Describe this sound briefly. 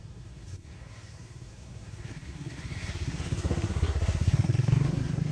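A motorbike passes by off screen.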